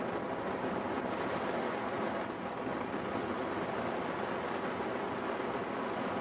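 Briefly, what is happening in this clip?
Steady, loud rush of wind across the microphone of a camera mounted on a hang glider in flight.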